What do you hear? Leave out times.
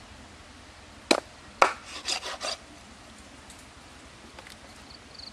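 A large knife cutting stingray on a wooden chopping board: a few sharp knocks of the blade on the board.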